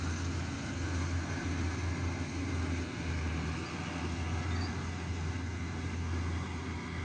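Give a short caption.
Yanmar YH850 combine harvester running while harvesting rice: a steady low engine drone with the clatter of its threshing and cutting gear.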